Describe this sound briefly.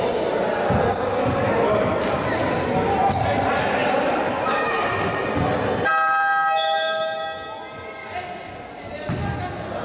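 Basketball being dribbled on a hardwood gym floor, with short high sneaker squeaks and voices echoing in the hall.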